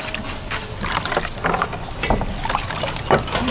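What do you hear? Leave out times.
Hands kneading and squeezing wet grated coconut in water in a metal bowl, giving an irregular wet squelching and splashing.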